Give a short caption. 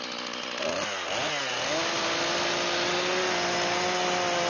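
Two-stroke Stihl chainsaw cutting dry black locust logs.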